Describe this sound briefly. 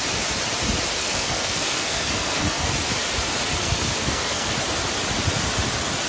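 A mountain waterfall's steady rush of water falling over rock.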